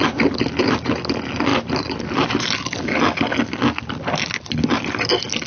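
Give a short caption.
Close-mic eating: a mouthful of Chapagetti black-bean noodles with spicy cabbage kimchi slurped in and chewed. After a few small clicks.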